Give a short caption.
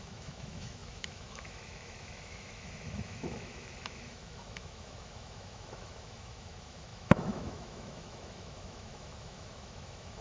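Scattered firecrackers and fireworks going off at a distance: a few soft pops.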